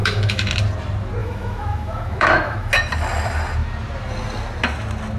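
Dishes and utensils handled on a kitchen counter: a few light clinks, then a louder knock of a dish set down about two seconds in, another soon after, and a single click near the end. A low steady hum runs underneath.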